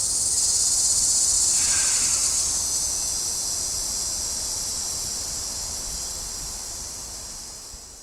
Soundscapes > Nature
Cicacas W Power Tool
Field Recording of a Cicada in a Suburb
Bug, Cicada, Day, Natural, Nature, Recording, Summer